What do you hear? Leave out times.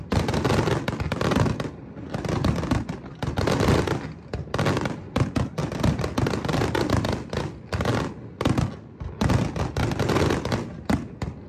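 Aerial fireworks bursting in a dense, continuous run of overlapping bangs, with brief lulls between volleys.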